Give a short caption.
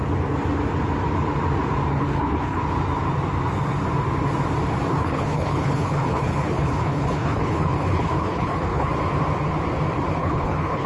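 Interior running noise of an MTR M-Train electric multiple unit in motion: a steady loud rumble of wheels on rail and traction equipment, with a faint whine from the traction motors.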